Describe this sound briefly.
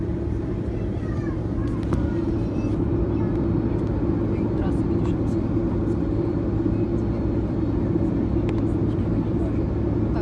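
Airbus A330-200 cabin noise while taxiing.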